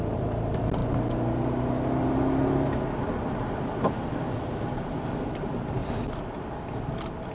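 BMW 650i's N62 V8 heard from inside the cabin, pulling under acceleration with its pitch rising slowly for about three seconds, then easing off. A single sharp click about three and a half seconds in.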